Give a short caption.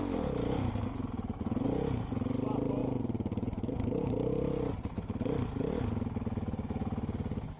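Dirt bike engine running at low speed as it is ridden at a walking pace.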